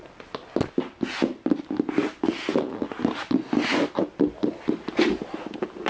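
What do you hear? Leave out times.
Plastic toy horse's hooves tapping on the floor as it is walked along.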